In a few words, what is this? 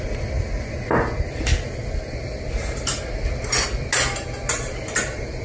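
kitchenware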